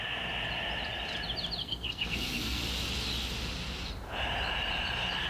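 Outdoor ambience: a steady high-pitched tone throughout, with a bird's quick descending trill about one and a half seconds in, followed by a rush of hiss lasting about two seconds.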